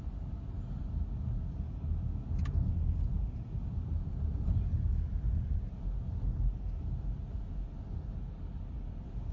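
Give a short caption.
Car cabin noise while driving on a paved road: a steady low rumble of tyres and engine.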